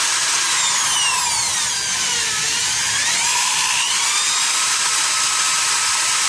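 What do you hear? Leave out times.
Electric drill spinning a small wooden base as a makeshift lathe while sandpaper is held against it: the motor's whine with the rasp of sanding.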